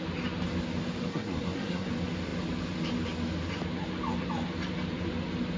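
A steady low mechanical hum made of several fixed tones, with two brief faint chirps about four seconds in.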